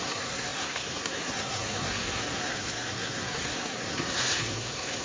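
Pollock filets frying in butter and grapeseed oil in a skillet, sizzling steadily.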